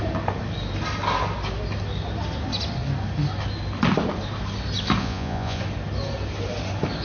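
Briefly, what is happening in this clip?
Several sharp knocks of a cricket ball and bat on a hard tiled floor.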